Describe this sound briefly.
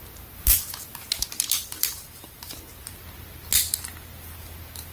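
Hand wire stripper being opened and handled: a sharp metal snap, a quick run of lighter clicks.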